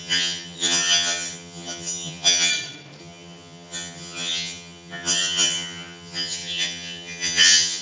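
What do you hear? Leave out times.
Spoon and fork clinking and scraping against a plate as food is scooped up.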